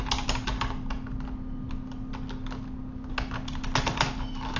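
Typing on a computer keyboard: a quick run of keystrokes at the start, a few scattered keystrokes, then another quick run near the end.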